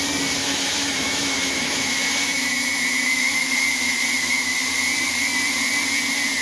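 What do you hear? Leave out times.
Walkera UFO MX400 quadcopter's motors and propellers whining steadily, heard from the camera mounted on the craft itself, the pitch wavering slightly as the rotors speed up and slow down in flight.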